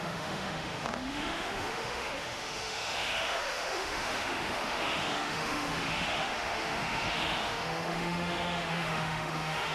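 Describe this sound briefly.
Steady rush of wind and road noise from riding an e-bike, with a low hum that comes and goes.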